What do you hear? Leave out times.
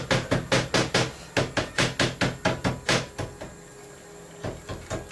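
Rapid, even knocking.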